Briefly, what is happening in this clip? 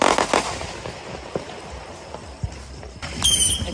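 Fireworks going off.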